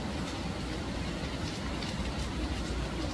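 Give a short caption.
Steady rain falling, with a few sharp drop ticks.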